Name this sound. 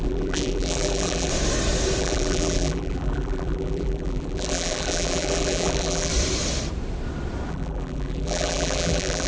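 fire-blowing pipe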